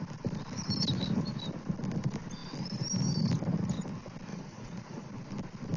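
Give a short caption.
A few short, high, thin bird chirps, some falling slightly in pitch, in about four groups over a low, uneven rumble with faint clicks.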